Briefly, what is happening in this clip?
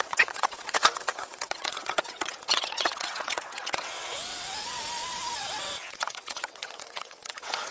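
Woodworking tool sounds: a power tool whining with a rising and falling pitch, and long stretches of rapid, irregular knocks and clicks.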